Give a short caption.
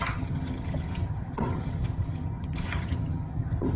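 Wooden spoon scraping and knocking against a mixing bowl as a thick shredded hash brown and cheese mixture is scooped out and drops into a foil baking pan. There is a run of scattered knocks.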